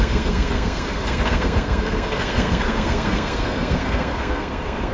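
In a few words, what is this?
train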